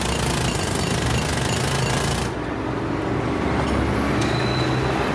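Pneumatic jackhammer hammering steadily, then stopping abruptly about two and a half seconds in, leaving the steady noise of city street traffic.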